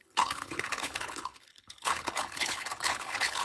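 Plastic toys clattering and rustling as they are handled, with many small clicks and knocks and a short pause about one and a half seconds in.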